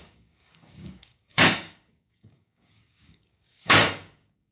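Lift-up doors of upper kitchen wall cabinets, mounted on gas struts, pulled down and shut: two loud closing bangs about two and a half seconds apart.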